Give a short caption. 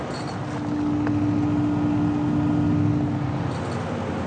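Payne PH15 1.5-ton heat pump outdoor unit running in heat mode: compressor and condenser fan make a steady hum.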